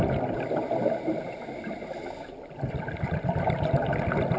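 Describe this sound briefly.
Scuba diver's exhaled bubbles from a regulator, heard underwater.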